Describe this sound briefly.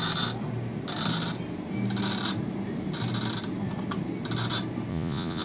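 Cutting wheel of a homemade bottle-cutting jig scoring a glass bottle.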